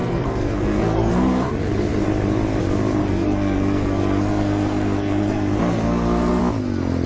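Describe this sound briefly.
Yamaha Warrior 350 ATV's single-cylinder four-stroke engine under hard riding, its pitch rising and falling as the throttle is worked on and off, with brief dips when it backs off.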